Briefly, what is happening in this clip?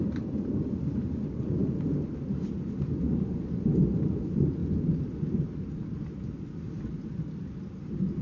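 Heavy rain pouring down outside an open window.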